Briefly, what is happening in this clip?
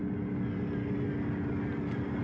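A motor vehicle engine running steadily and close by.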